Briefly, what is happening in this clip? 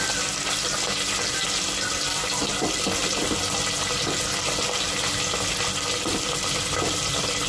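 Chopped onion, green chillies and curry leaves sizzling faintly in hot oil in an aluminium pot.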